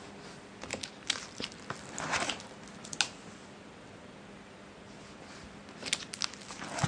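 Clear plastic sheet protectors in a ring binder crinkling and clicking as pages are turned, in two short bursts of rustling, the first about a second in and the second near the end.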